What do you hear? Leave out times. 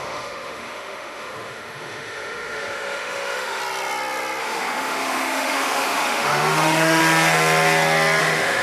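Radio-controlled Yak 54 model aeroplane flying, its O.S. FS-120 Surpass III four-stroke glow engine, freshly fitted with new bearings, running steadily.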